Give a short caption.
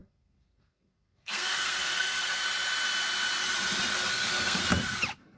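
Cordless drill with a spade bit boring a hole through the wall of a plastic tote.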